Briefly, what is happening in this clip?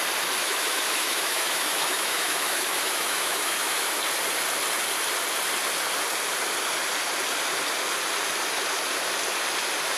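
Steady rush of fast-flowing water, running without letup.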